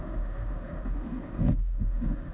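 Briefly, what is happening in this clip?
Wind buffeting the microphone and water rushing past a kite-towed kayak: a heavy, steady low rumble with irregular gusts and occasional knocks.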